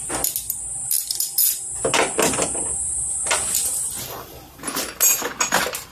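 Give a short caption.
Scattered clicks, knocks and metallic clinks of hands and tools unfastening the plastic coolant reservoir and shifting it aside in a car's engine bay.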